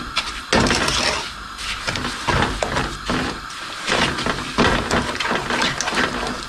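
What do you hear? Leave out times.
Wooden spoon stirring granulated sugar into crushed gooseberries in a metal preserving pan.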